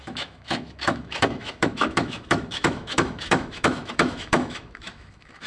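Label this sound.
woodworking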